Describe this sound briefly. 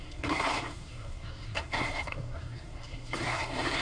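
Kitchen utensils and cookware being handled.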